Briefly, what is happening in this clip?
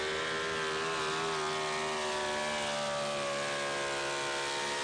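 Pro Stock 4x4 Chevrolet pulling truck's V8 at full throttle under load.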